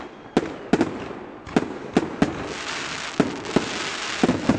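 Aerial fireworks bursting overhead: a string of sharp bangs, about ten in five seconds, with a hissing crackle filling the gaps about halfway through.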